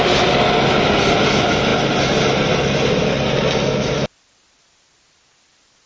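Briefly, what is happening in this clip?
Escorts tandem road roller's engine running steadily: a low hum under a rough, noisy wash.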